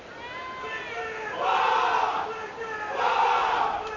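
People shouting: one drawn-out call that bends in pitch, then two loud shouts about a second and a half apart.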